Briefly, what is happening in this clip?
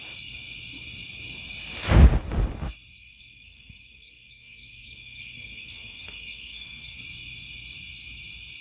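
A steady night chorus of insects such as crickets, with a high, fast, even pulsing chirp.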